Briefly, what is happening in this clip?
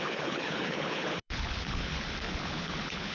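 Steady hiss of rain and running water from a small woodland stream.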